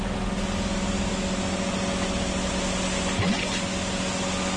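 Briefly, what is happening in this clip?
A ready-mix concrete truck's diesel engine runs fast and steady while its drum unloads concrete into a concrete pump's hopper, with a constant rushing noise over the engine drone.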